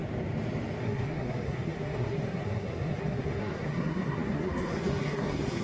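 Hot oil sizzling steadily in a kadai over a low, even rumble. From about five seconds in, sharper crackling spatters come as a masala-coated fish piece goes into the oil to fry.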